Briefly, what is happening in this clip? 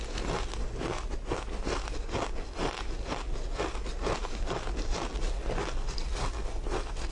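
Shaved ice crunching as it is chewed, heard close up.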